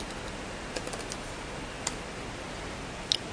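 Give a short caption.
Typing on a computer keyboard.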